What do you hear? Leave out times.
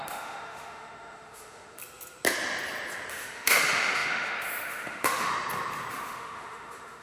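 Sharp pops of a pickleball striking paddles and court, about six irregularly spaced, each ringing on in the echo of a large indoor hall.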